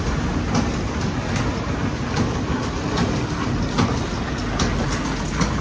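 Footsteps at a steady walking pace, a short tap a little more than once a second, over a continuous low rumble of city traffic.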